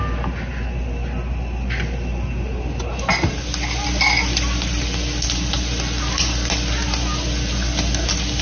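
Bacon sizzling in a frying pan, with sharp clicks and taps of a fork against the pan and plate scattered through the second half.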